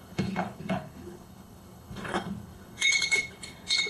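Metal spoon clinking and scraping against the inside of a glass mason jar, a quick run of ringing taps starting about three seconds in, loosening matcha powder stuck to the glass.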